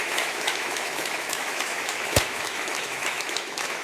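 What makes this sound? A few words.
applause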